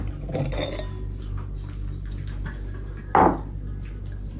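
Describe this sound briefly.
Tableware being set out.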